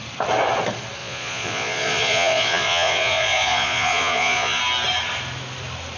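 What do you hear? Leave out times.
Cabbage, chilies and meat sizzling as they are stir-fried in a nonstick pan.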